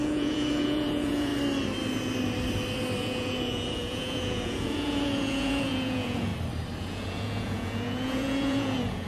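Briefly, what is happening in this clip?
Snow Joe SJ615E 15-amp corded electric snow blower running as its auger throws snow, a steady motor whine whose pitch sags and recovers several times as it pushes into deep snow.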